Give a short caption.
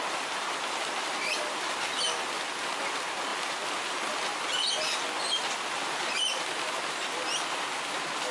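Heavy rain falling steadily.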